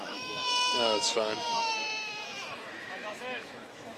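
A long, high-pitched cry held on one steady pitch for about two seconds, with people talking at the same time.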